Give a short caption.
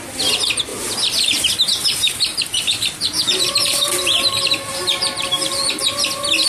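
Chicks peeping rapidly and without pause, high-pitched, with a hen clucking now and then.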